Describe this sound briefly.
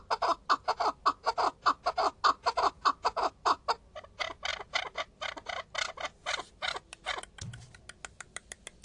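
Chukar partridge giving its rally call: a long run of rapid, evenly repeated clucking notes that builds to a loud steady series.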